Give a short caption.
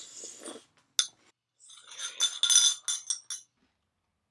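Exaggerated loud slurping of cereal milk off a metal spoon, with mouthfuls being chewed and the spoon clinking against a ceramic bowl.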